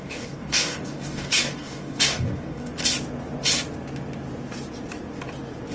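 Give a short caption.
Thin plastic of a Cardsharp credit-card-sized folding knife being handled: a run of short scrapes and clicks.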